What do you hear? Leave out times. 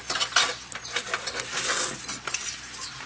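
Scattered knocks, clicks and rustling as a plastic knapsack sprayer is picked up and slung onto a man's back, with footsteps as he walks off.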